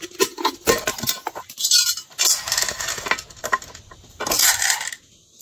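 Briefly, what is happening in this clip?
Small hard slime add-ins clinking and rattling as they are tipped into a container: irregular clicks and short rattles with brief pauses between them.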